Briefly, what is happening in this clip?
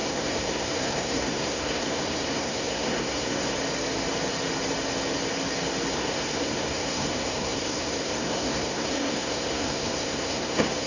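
Lathe boring dry into a chromoly steel (SCM435) bore with a boring bar and carbide insert: a steady cutting hiss over a steady low machine hum.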